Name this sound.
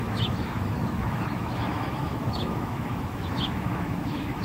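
bird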